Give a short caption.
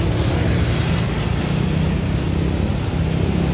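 Steady road traffic: motorcycle and car engines running as vehicles pass close by, with the rumble of tyres on the road.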